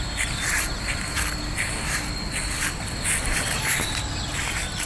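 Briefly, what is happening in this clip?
Footsteps and rustling in dry grass.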